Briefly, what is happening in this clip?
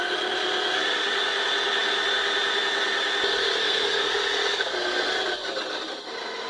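A small motor-driven drive unit running: 3D-printed plastic bevel gears (a 20-tooth pinion and a 40-tooth gear) mesh under a DC motor that spins a printed propeller as its load.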